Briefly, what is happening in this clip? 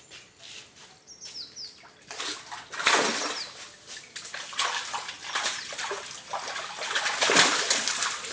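A large fish, a giant gourami, thrashing in a landing net as it is scooped up in a concrete fish tank.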